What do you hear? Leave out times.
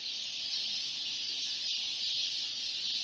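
A large flock of birds calling together in trees: a dense, steady chorus of many overlapping high chirps and chatters.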